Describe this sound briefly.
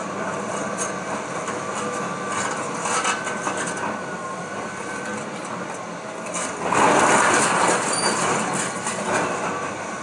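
An excavator's engine runs steadily as its bucket tears into a wood-frame house, with several bursts of crashing and splintering wood and falling debris.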